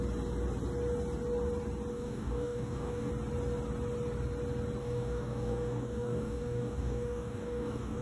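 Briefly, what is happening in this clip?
Corn flake hot-air roasting machine and its vibrating discharge conveyor running: a steady mechanical hum with two held tones.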